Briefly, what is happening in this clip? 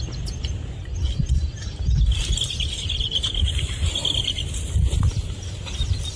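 Gusts of wind buffeting the microphone in low, irregular rumbles.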